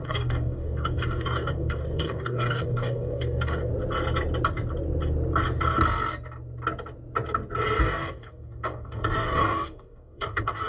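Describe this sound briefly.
Race car's engine idling while the car stands still, with a rapid irregular rattling in the cabin over it.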